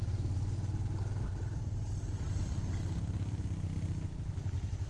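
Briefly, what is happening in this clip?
Motorcycle engine running while the bike rides through shallow flood water, the engine note rising and falling with the throttle, with water sloshing and splashing around the wheels.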